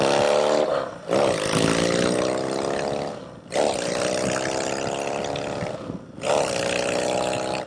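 Yamaha XS650 chopper's parallel-twin engine accelerating hard, its pitch climbing in each gear. Three quick upshifts, about one, three and a half and six seconds in, each drop the revs briefly before they climb again.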